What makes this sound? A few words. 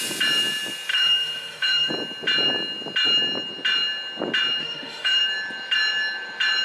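train bell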